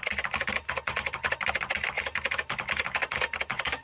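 Rapid typing on a computer keyboard: a fast, uneven run of sharp key clicks that cuts off abruptly at the end.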